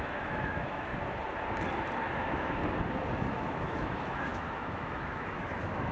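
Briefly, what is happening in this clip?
Jet engines of an Airbus A321neo, Pratt & Whitney PW1100G geared turbofans, running as the airliner rolls along the ground. A steady rush carries a thin engine whine that rises slowly in pitch.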